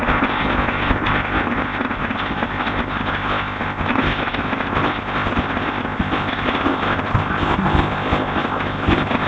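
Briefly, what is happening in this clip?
Wind rushing over the microphone of a bicycle-mounted camera and road noise while riding on asphalt, with a steady low drone underneath.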